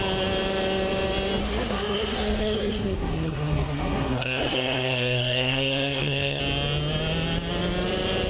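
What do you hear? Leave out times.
IAME X30 two-stroke kart engine at racing speed, heard from on board. Its pitch falls as the driver lifts for the corners and climbs again on the throttle, several times over.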